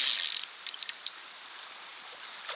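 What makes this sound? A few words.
fish splash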